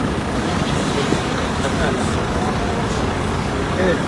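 Steady low rumble of idling car engines and road traffic, with indistinct voices of people crowded around the car.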